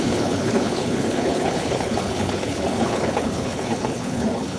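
Ride-on live steam miniature train running along its track, its wheels rolling steadily over the rails as it moves away.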